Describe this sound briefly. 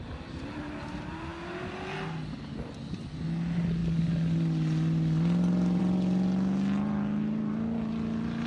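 Engines of off-road comp safari vehicles revving hard as they race, the pitch climbing, holding and dropping as the drivers accelerate and lift off. The engine note breaks off and changes abruptly a few times as one vehicle's run gives way to another's.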